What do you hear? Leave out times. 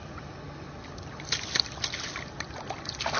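Water splashing and sloshing in the shallow edge of a canal.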